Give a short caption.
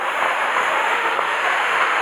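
Steady hiss of sea water washing and fizzing against a rocky shore, with faint small clicks through it.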